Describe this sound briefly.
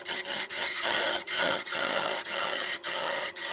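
Parting tool cutting into a spinning Iroko workpiece on a wood lathe: a loud scraping cut, broken into many short strokes, over the steady hum of the lathe.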